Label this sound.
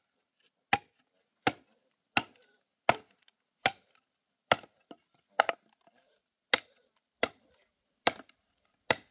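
wood chopping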